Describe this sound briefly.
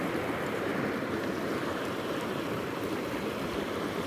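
Fast mountain creek rushing over boulders and rocks: a steady hiss of running water.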